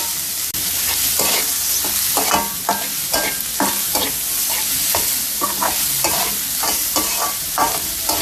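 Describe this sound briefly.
Small river shrimp stir-fried over high heat in a metal wok: a steady sizzle, with the metal spatula scraping and knocking against the pan again and again.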